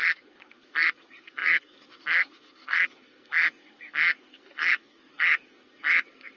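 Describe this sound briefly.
Duck quacking.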